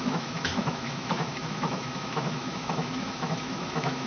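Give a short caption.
A 2024 DeMarini Voodoo One BBCOR bat turning under pressure between the rollers of a bat rolling machine during heat rolling: a steady rumble with many small clicks and ticks.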